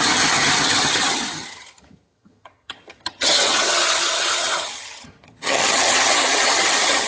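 Cordless electric ratchet running in three bursts of about one and a half to two seconds each, spinning out small bolts.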